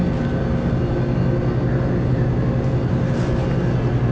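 A steady low hum over a faint even background noise, unchanging throughout.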